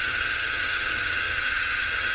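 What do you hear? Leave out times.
25 hp Evinrude outboard motor running steadily, pushing a pontoon boat through the water.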